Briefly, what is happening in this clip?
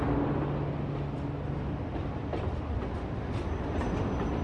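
Diesel locomotive of the Alishan Forest Railway running close by, a steady low engine hum with tones that shift slightly in pitch.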